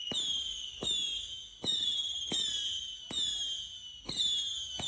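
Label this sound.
firework cake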